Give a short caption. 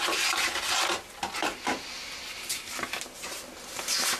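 Paper rustling and crinkling as a pregnancy test's instruction leaflet is unfolded and handled, with clicks and taps from its cardboard box, coming in several bursts with quieter gaps between.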